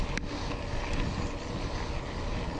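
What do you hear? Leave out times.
Mountain bike ridden at speed: wind buffeting the microphone over the steady rumble of the tyres on sand and gravel, with a couple of sharp knocks from the bike along the way.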